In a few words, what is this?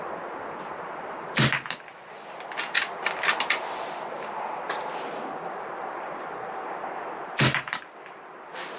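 air rifle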